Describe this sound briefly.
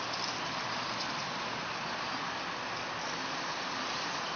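Steady noise of road traffic, with a few faint clicks.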